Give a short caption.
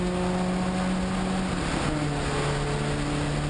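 1987 Audi 4000S race car's engine running hard under load, heard from inside the stripped cabin along with road and wind noise. The engine note climbs slowly.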